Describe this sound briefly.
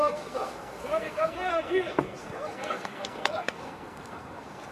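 Players' voices calling out across a football pitch, indistinct.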